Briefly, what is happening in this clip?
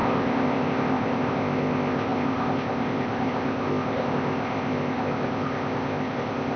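Steady low electrical hum with an even hiss over it, unchanging, as from a running appliance or fan.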